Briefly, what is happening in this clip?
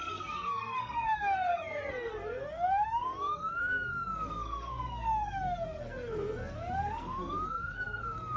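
Vehicle siren on a slow wail.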